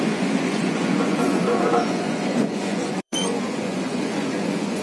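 Steady noise inside a Kochi Metro train carriage at a station, with some faint passenger voices. The audio drops out completely for an instant about three seconds in.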